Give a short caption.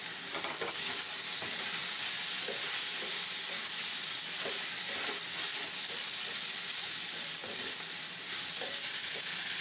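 Urad dal fritter pieces and tomato sizzling in a stainless steel pan while a wooden spatula stirs and scrapes them, with scattered scraping clicks.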